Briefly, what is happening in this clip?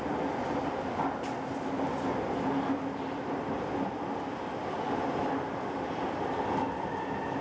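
Interior of an SMRT C151 metro car running at speed: a steady rumble of wheels on rail and the car body.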